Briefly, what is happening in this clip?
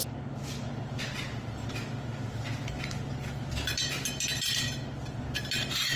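Rust being scrubbed by hand off a rusty Beretta pistol frame.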